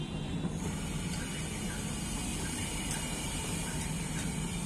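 Steady hiss from a large, hot, flat iron dosa griddle, with a few faint light clinks.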